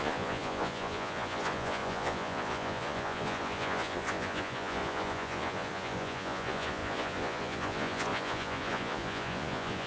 Sound of huge amount of flowing water. Created with Uhe Diva.